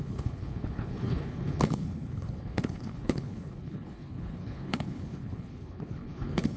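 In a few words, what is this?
fireworks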